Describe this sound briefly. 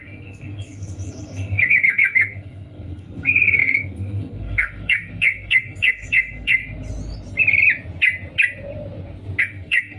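Female yellow-vented bulbul calling the male with a 'cuk cuk' call.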